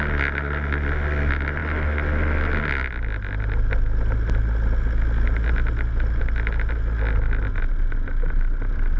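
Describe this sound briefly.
Off-road vehicle's engine running at low speed on a rough, rocky dirt track, its pitch stepping up and down a few times. Frequent knocks and rattles come from the jolting over stones.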